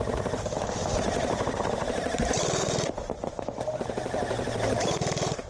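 Electric gel blasters firing rapid full-auto bursts, a quick motor-driven clatter of shots. Two louder bursts of about half a second come about halfway through and near the end, with more rapid firing between them.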